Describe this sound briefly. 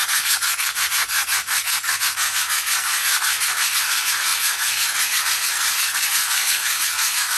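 A disc brake pad rubbed by hand face-down on sandpaper in rapid back-and-forth strokes, a steady rhythmic scratching, sanding a little off the pad's friction surface so the stock caliper will clear the thicker rotor.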